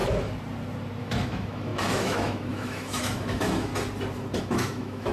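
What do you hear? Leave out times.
Oven door being opened and shut as the food goes in: a run of clunks and knocks.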